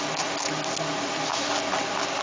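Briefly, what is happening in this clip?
Young rabbit nibbling a carrot slice.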